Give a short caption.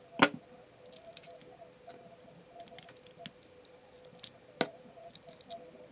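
Small clicks and taps of 3D-printed plastic joystick parts handled and fitted together by hand.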